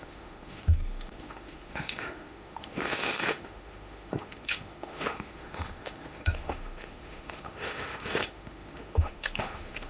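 A person eating cabbage soup from a wooden spoon at close range, with wet mouth clicks and chewing. Two short slurps come about two and a half seconds in and about seven and a half seconds in, along with a few dull knocks.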